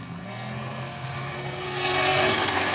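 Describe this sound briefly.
Big-block mega truck engines revving hard on a dirt race course, the pitch climbing and falling as the throttle opens and closes.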